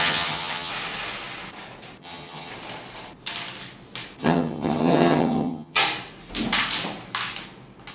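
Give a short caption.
Carrom striker and wooden carrom men clacking on a Precise Classic carrom board as it is played.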